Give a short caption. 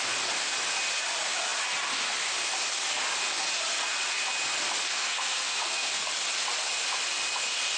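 Running bottling line with a rotary hot-melt glue labeling machine: a steady, dense mechanical hiss and clatter of conveyors and star wheels moving bottles, with a thin steady high whine and faint scattered ticks.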